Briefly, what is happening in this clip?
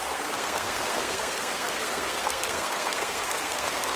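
Hot spring water pouring from pipes into a soaking tub: a steady rush and splash of running water.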